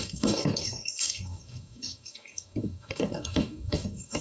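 Homemade slime being squeezed and pressed in the hands, giving short wet clicks and pops: a few in the first second, then a quick run of them near the end.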